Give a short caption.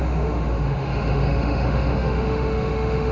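Cat 854G wheel dozer's diesel engine running.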